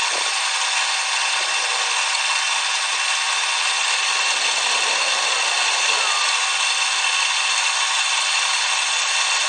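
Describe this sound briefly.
Metal-cutting bandsaw ripping through an annealed, soft damascus steel billet under flood coolant: a steady whine and hiss of the blade in the cut.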